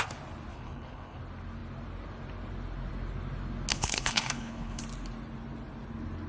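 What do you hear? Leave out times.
Coconut crab's claw cracking walnut shells.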